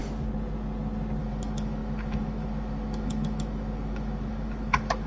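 Scattered clicks of a computer mouse and keyboard: a few faint ones in the middle and two sharper ones close together near the end, over a steady low hum.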